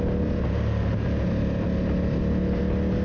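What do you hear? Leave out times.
Ducati SuperSport 939's L-twin engine running at a steady cruise, heard from on board.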